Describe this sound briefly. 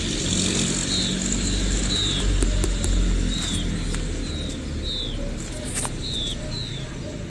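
Background noise.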